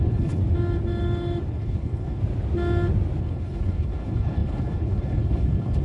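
Steady low rumble of engine and tyre noise inside a moving car, with a vehicle horn honking twice: a held honk of about a second, then a short one a second later.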